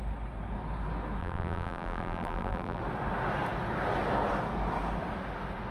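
Cars driving past on a road, their tyre and engine noise swelling and fading, loudest about four seconds in as SUVs go by, heard from inside a stationary car. A steady low rumble runs underneath.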